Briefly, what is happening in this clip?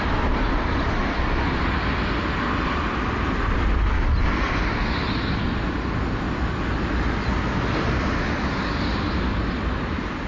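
Airbus A340-300 airliner taxiing.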